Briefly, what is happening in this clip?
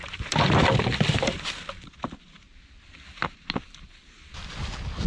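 Dry branches and brush being handled and dragged.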